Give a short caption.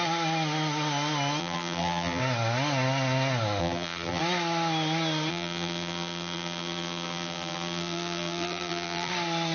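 Chainsaw at full throttle cutting through the trunk of an anjili (wild jack) tree.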